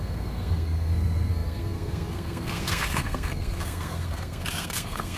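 Pages of a picture book being handled and turned, with a few soft paper rustles in the second half, over a low steady background rumble.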